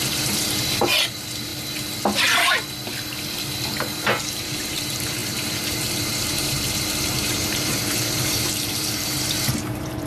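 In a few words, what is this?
water tap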